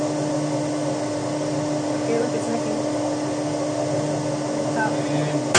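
Tinius Olsen universal testing machine running steadily as it pulls a steel coupon in tension: a constant hum with one steady mid-pitched tone over a low drone.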